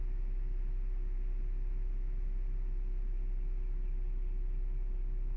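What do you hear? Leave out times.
Steady deep rumble and hiss inside a stationary car's cabin, with one constant hum: the engine idling and the ventilation fan running.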